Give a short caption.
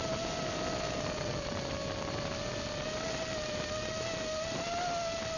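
FPV quadcopter's motors running in flight: a steady buzzing whine whose pitch wavers slightly with the throttle, over a hiss.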